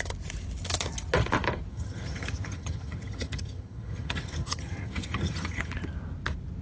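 Cut cardboard pieces and small tools handled on a worktable: a quick cluster of sharp clicks and clatter about a second in, then light rustling and scattered ticks.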